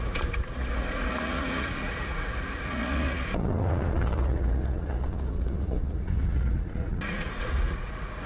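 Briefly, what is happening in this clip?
Polaris Sportsman 570 ATV engine running and revving on a rough dirt trail, with knocks and scrapes from the ride. The sound changes abruptly a few times where shots are cut together.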